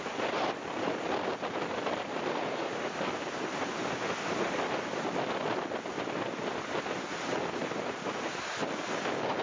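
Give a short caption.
Floodwater rushing down a concrete flood channel during a flash flood, a steady dense roar mixed with wind buffeting the microphone in gusts.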